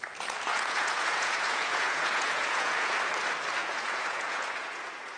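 Audience applauding: a few scattered claps swell within about a second into full, dense applause, which cuts off abruptly near the end.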